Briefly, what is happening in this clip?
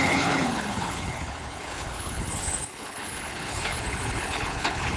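Iveco Acco side-loader garbage truck's diesel engine running as it pulls up and moves off.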